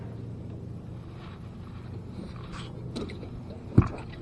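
Boat motor running at a low, steady idle, with faint scuffs and one sharp knock about four seconds in.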